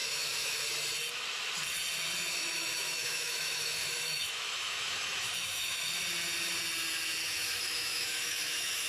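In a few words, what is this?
angle grinder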